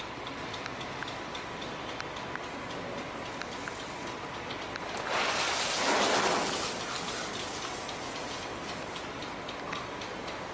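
Pelican rain gun sprinkler throwing its water jet: a steady hiss of falling spray, with faint light ticks. About five and a half seconds in, the spray sweeps past and swells to a loud rushing hiss for about two seconds, then eases back.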